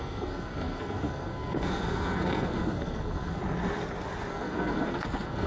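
Fat bike riding over a trail: tyre rumble and wind noise on the handlebar camera, with a few sharp clacks of the bike jolting over bumps, the sharpest about four and a half seconds in.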